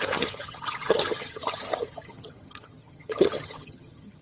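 Pond water splashing and sloshing in irregular bursts as a mesh keep net is worked down into the shallows and hands are dipped in the water, with one sharper splash near the end.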